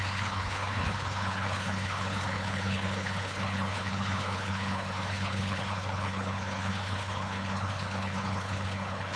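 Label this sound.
tractor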